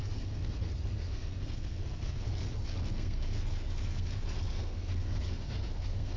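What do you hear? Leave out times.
EP07 electric locomotive under way, heard from inside the driver's cab: a steady low hum under a loud, even rushing noise of the running train.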